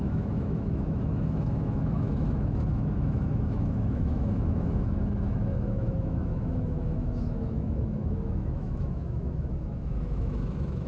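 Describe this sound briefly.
City bus engine and drivetrain running, heard from inside the cabin.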